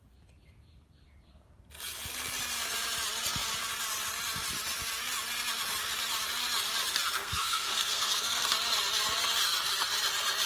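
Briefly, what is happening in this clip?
Electric drive motors of a homemade 4WD Arduino RC jeep whirring as it is driven through grass and dirt.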